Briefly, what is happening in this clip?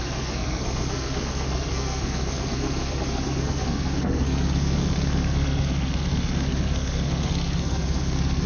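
Chrysler LH-318 V8 engine of a Hobart G600 engine-driven welder running steadily.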